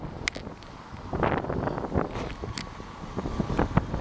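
Wind buffeting the camera's microphone, with a few brief knocks along the way.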